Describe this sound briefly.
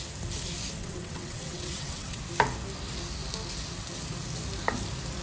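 A wooden spatula stirs and scrapes Thai red curry paste and palm sugar as they dry-roast together in a nonstick wok, over a steady low sizzle. The spatula knocks sharply against the pan several times.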